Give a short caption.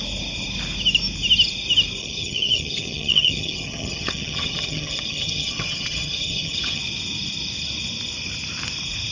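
Night insect chorus.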